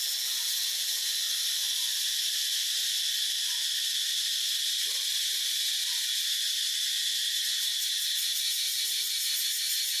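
Steady, high-pitched chorus of insects in the trees, with a fast even pulsing in its highest part.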